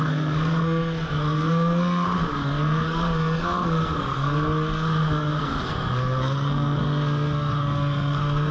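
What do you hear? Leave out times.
Ski-Doo snowmobile engine running at trail speed, its pitch dropping and climbing again many times as the throttle is eased off and reopened, with a steady higher whine alongside.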